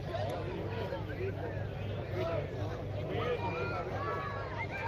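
Crowd of spectators talking and calling out, many voices overlapping at once.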